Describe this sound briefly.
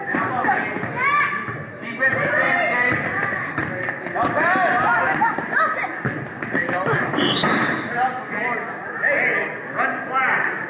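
Basketball game in an echoing gym: a ball bouncing on the hardwood floor, sneakers squeaking, and players and spectators calling out over one another.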